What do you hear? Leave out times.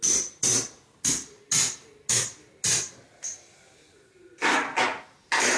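Casino-style poker chips clacking sharply, about a dozen separate clicks, as the bets are picked up off a craps layout and set into the chip rack. This is the table being cleared of losing bets after a seven-out.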